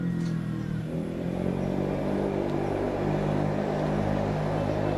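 An engine running steadily, a low hum with rumble that shifts slightly in pitch partway through.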